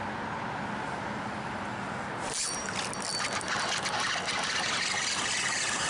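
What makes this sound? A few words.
geese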